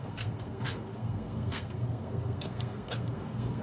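Perfume spray bottle squirted several times, each spray a short, faint hiss.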